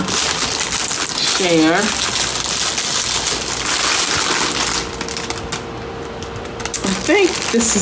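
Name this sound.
packaging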